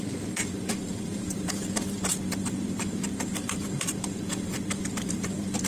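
Knife blade clicking against a steel plate at irregular intervals while slicing soft cooked sponge gourd, over a faint steady hum.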